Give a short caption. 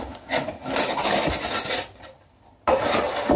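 Cardboard shipping box being opened by hand: flaps scraping and folding back, packing material rustling.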